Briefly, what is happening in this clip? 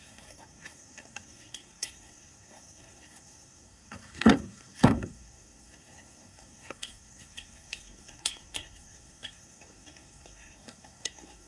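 Nuts and lock washers being threaded by hand onto the air filter housing studs of a Kawasaki engine: scattered small metal clicks and taps.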